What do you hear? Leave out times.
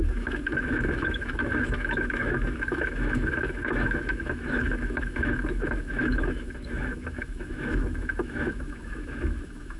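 Wind buffeting the microphone aboard a small sailboat moving slowly through the water, a gusting rumble with scattered short knocks and clicks from the boat's gear.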